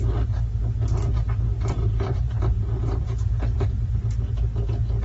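Scattered small clicks and pops as a hand screwdriver turns a coarse-thread Phillips screw into the foam tail of a Dynam Tiger Moth RC model, the screw biting and drawing the tail piece in. A steady low hum runs underneath.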